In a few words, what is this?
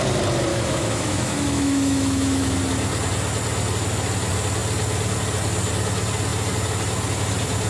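forklift engine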